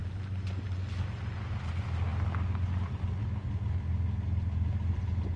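Pickup truck engine idling, a steady low hum.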